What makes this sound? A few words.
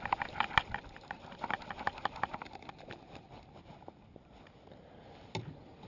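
fishing reel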